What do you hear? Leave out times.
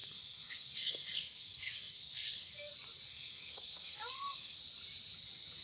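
Steady high-pitched drone of insects.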